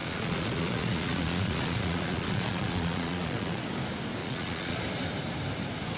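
Sea surf breaking and washing up the beach: a steady rushing that swells a little about half a second in, then eases.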